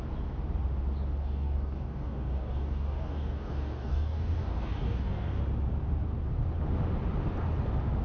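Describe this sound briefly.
Car driving through city streets.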